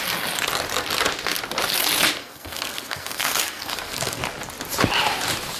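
Shiny silver gift wrap crinkling and tearing as it is pulled off a cardboard box, in quick, irregular rustles and crackles.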